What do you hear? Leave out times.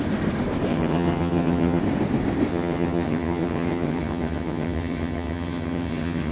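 A mixed freight train's cars rolling past steadily, their steel wheels rumbling and clattering on the rails.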